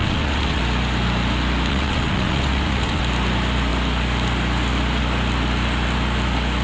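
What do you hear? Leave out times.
Stick welding arc burning a 3/32-inch 6013 rod, a steady crackling sizzle, over the steady low hum of a Lincoln Ranger 225 engine-driven welder running.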